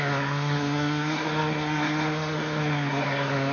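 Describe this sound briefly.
Yamaha SuperJet stand-up jet ski's two-stroke engine running at speed, with water spray hissing underneath.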